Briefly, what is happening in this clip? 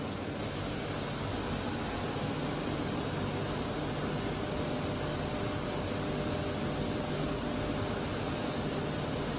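Motherboard crushing and sorting line running: a steady machine noise of electric motors and blower fans with several steady hums.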